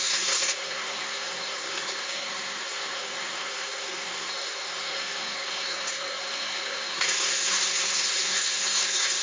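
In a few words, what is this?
welder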